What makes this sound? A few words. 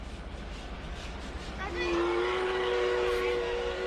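steam whistle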